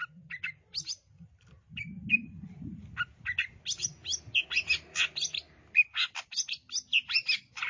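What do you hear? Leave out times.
Long-tailed shrike (cendet) singing.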